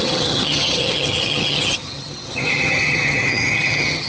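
Insects trilling in long, steady trills; one trill stops about two seconds in and, after a brief hush, a slightly lower-pitched trill starts.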